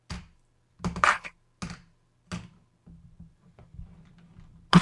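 Small M6 alloy-steel button head screws clicking and clinking as they are dropped back into the compartments of a plastic storage case, in a few separate bursts, followed by light handling ticks. Near the end comes a single sharp plastic click as the case is pressed shut.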